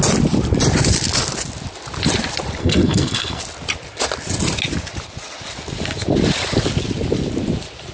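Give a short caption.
Footsteps crunching on gravel, uneven and irregular, with knocks and rumble from a handheld camera being carried.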